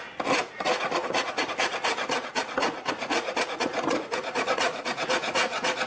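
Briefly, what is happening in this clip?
Flat hand scraper scraping degraded resin and old paint off a fibreglass motorcycle rear fender in quick, rasping back-and-forth strokes, with a few brief pauses.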